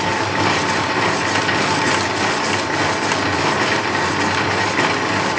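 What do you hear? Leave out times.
Homemade motor-driven knife-maker's sanding machine running, stroking a sanding block back and forth along a steel knife blade.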